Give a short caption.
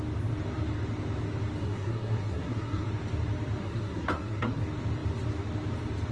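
Steady low mechanical hum in a kitchen, with a few light, sharp clicks.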